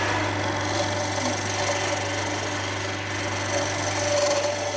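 Wood lathe running with a turning chisel cutting a spinning round wooden spindle: a steady motor hum under an even scraping hiss of the tool on the wood.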